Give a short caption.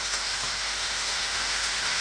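Chopped peppers and tomato frying in oil in a frying pan: a steady sizzle.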